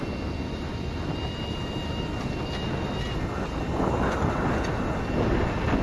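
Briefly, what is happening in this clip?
A vehicle's engine running while moving, with wind rushing over the microphone.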